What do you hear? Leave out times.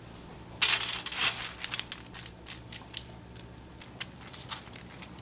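Wet chopped nuts tipped from a plastic colander onto a parchment-lined metal tray.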